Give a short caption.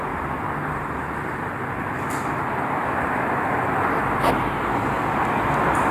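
Steady hum of distant city road traffic, slowly growing louder.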